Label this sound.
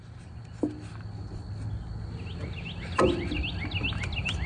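outdoor ambience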